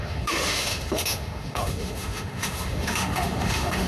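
Food-stall kitchen clatter: a handful of sharp knocks and clicks of utensils and containers being handled, the loudest about half a second in, over a steady low background hum.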